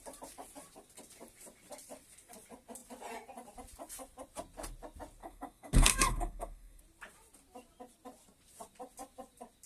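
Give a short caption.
A flock of domestic chickens clucking, a steady run of short quick clucks and calls.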